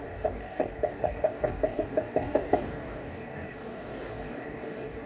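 A quick run of about thirteen knocks or taps, starting slowly and speeding up to about five a second, then stopping, over the steady hum of a car cabin driving in rain.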